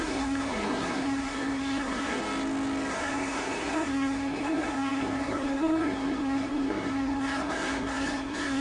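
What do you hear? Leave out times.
Semi-truck air horns sounding together in one long, loud held chord of several steady tones.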